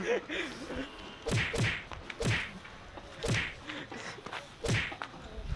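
Handheld camera knocked about while its holder walks: a string of irregular thumps and knocks, roughly one a second.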